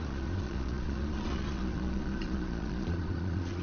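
Steady low hum and soft hiss around a pot of water at a rolling boil on a gas stove. A faint rustle comes about one and a half seconds in, as salt is poured in, and a light click about two and a half seconds in.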